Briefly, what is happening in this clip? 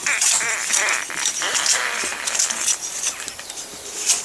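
A curved hand blade scraping bark off a wooden pole in repeated short strokes, with sharp clicks and scrapes all through.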